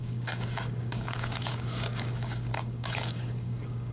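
Scissors snipping through the plastic-coated wire twist ties that hold an action figure to its cardboard tray, with the tray and packaging rustling in the hands: a series of irregular crisp snips and crinkles, busiest about half a second in and again about three seconds in.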